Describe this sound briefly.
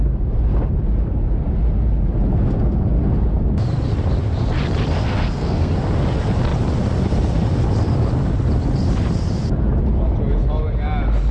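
Strong wind buffeting the microphone in a loud, continuous rumble, with sea surf beneath.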